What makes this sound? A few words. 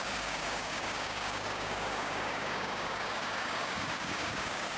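car tyres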